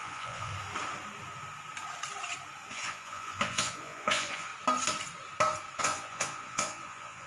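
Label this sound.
frying pan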